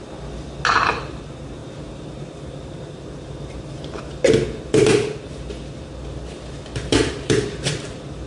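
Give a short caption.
Kitchenware clattering as it is washed and handled at a sink: plastic containers, lids and pans knocking against each other and the sink in about ten separate knocks.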